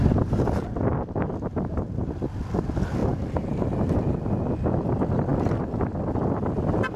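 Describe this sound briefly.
Wind buffeting the microphone of a moving vehicle, with the vehicle's engine running underneath; the rumble stays loud and unbroken.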